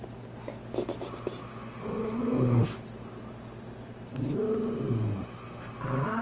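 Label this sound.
baby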